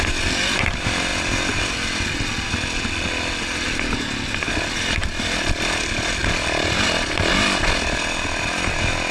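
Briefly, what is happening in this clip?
Off-road dirt bike engine running under way along a rough dirt trail, its engine note steady with small rises and falls of the throttle, and short knocks and rattles scattered throughout.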